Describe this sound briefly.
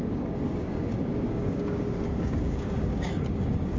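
Airbus A320 cabin noise on landing: steady engine and airflow noise with a faint whine.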